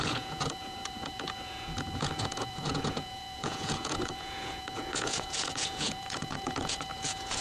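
Rustling, scraping and knocking as a foam RC model plane, a GWS Focke-Wulf 190, is handled and lifted out of tall grass, heard close up through the plane's own onboard camera. A steady high whine runs underneath, and the sound cuts off abruptly at the end.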